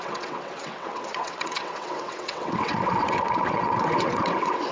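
Underwater recording of a scuba diver's breathing: a bubbling rush of exhaled air from a regulator begins a little past halfway and fades near the end, over a steady faint crackle of clicks in the water.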